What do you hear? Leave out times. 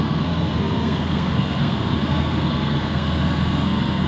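Komatsu D85ESS-2 crawler bulldozer's diesel engine running steadily under load as it pushes earth, a deep even hum.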